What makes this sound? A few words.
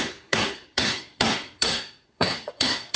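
hammer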